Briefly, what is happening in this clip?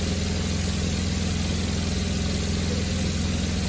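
Small DC motor spinning a propeller LED clock display, a steady low hum.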